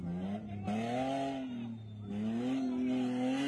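Off-road 4x4 SUV's engine revving hard in repeated surges, rising and falling in pitch about once a second as it powers up a dirt slope. A rushing hiss from the spinning tyres and flung dirt accompanies each surge.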